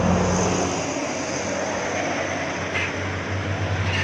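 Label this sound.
truck engine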